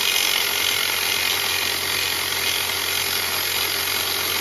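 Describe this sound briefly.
DeWalt angle grinder spinning up and grinding back MIG weld on a steel forklift axle: a steady whine under the rasp of the disc on the metal.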